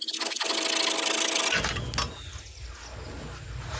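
Japanese pull saw cutting through a 2x8 board, a dry scratchy sawing of the fine teeth on the pull strokes. The sawing stops a little under halfway through, leaving only faint low background noise.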